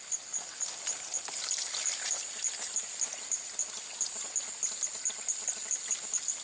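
A night-calling insect pulsing steadily, a high, even beat of about four pulses a second, over a constant hiss. A few faint clicks around one and a half seconds in.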